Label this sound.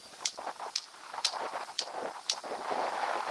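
fish cleaning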